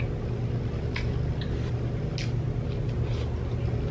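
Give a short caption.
Close-up chewing and biting of a fried vegetable samosa, with a few sharp crunches of the pastry.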